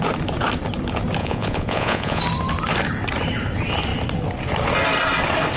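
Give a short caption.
Crinkling of a metallized plastic chip packet being handled and opened, with many small crackles.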